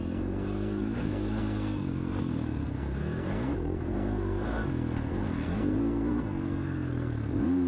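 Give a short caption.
KTM 450 SX-F four-stroke single-cylinder motocross engine at race speed. It revs up and drops back again and again as the rider opens and rolls off the throttle through the turns, heard close up from the bike's onboard camera.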